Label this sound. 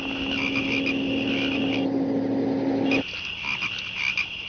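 frog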